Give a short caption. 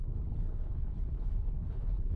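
Steady low rumble of a car's engine and tyres on the road, heard from inside the moving car.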